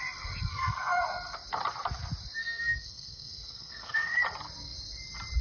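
Bull elk bugling, heard from a distance: a series of high, thin whistling calls, some rising and one held near the end. A steady insect chorus runs underneath, with a few dull low bumps.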